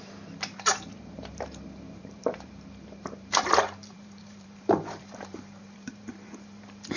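Person drinking from a plastic soda bottle: a handful of short, soft sips and swallows spaced about a second apart, the most distinct about halfway through, over a low steady hum.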